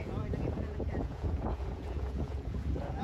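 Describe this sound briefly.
Steady low wind rumble on the microphone aboard a moving boat, with people talking over it at times.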